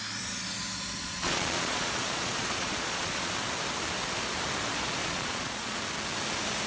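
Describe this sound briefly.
Tormach PCNC 770 CNC mill cutting a clamp recess in an aluminium pallet with an end mill.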